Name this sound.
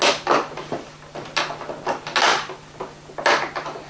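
handling noise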